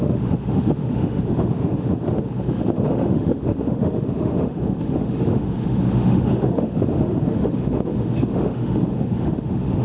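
Heavy wind buffeting the microphone on a moving boat at sea, over a steady low hum of the boat's engine and the wash of water.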